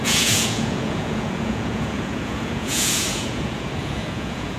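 LHB passenger coaches of a departing Rajdhani Express rolling past along the platform with a steady low rumble. Two short, sharp hisses come about two and a half seconds apart.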